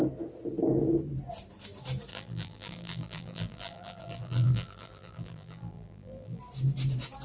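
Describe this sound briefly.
Half a red onion rubbed back and forth on a stainless-steel flat hand grater.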